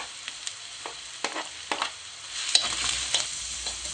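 Sliced leek dropped into hot oil in a wok with onion and garlic frying over medium heat, then stirred with a spatula. A run of light taps as the pieces land, then a steadier sizzle with stirring from about three seconds in, and one sharp knock of the spatula on the pan near the end.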